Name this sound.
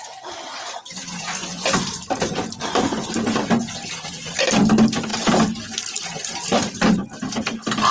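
pouring water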